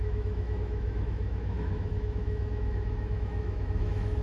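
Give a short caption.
Steady low rumble of a moving vehicle heard from inside, with a faint steady hum over it.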